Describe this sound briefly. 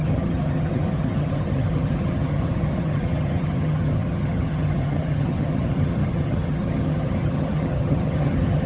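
Harbour tug's diesel engines running steadily at work, with propeller wash churning the water: a constant low drone.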